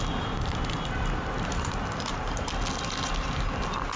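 Clear plastic wrap crinkling and cardboard rustling as a parcel is unwrapped by hand, with a sharp click near the end.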